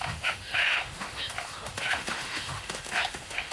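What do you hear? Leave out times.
Male guanacos fighting and chasing: repeated shrill calls, with many short knocks and scuffles of hooves and bodies throughout.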